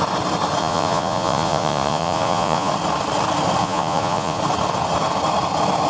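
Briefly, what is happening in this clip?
Homemade used-oil (waste-oil) burner running flat out with a blue flame: a loud, steady rushing noise of the forced-air flame and its blower, with a faint motor hum beneath.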